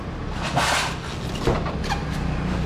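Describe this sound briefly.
Styrofoam seafood boxes being handled.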